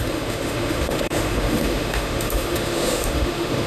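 A few faint clicks and small taps of food being handled and eaten by hand over a plate, the sharpest about a second in.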